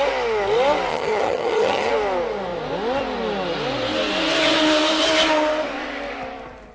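Racing cars speeding past one after another, their overlapping engine notes rising and falling in pitch as each goes by. The sound fades out about six and a half seconds in.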